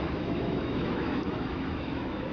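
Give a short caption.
Lion Air Airbus A330-900neo climbing out just after takeoff, its two Rolls-Royce Trent 7000 turbofans at high thrust.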